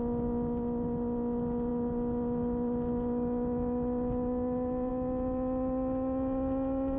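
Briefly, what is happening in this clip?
Kawasaki Z800's inline-four engine at highway speed under throttle.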